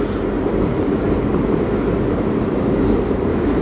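A pen writing by hand on a board: a run of short, faint scratching strokes with small gaps between them, over a low steady room hum.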